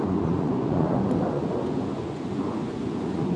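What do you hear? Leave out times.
Thunder rumbling on and on through a heavy thunderstorm, with rain hissing underneath.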